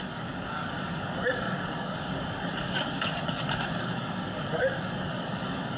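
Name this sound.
practice field ambience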